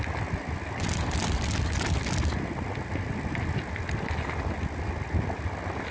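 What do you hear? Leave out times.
Riding a bicycle along a road shoulder: wind buffeting the microphone over tyre noise on asphalt, with cars passing now and then.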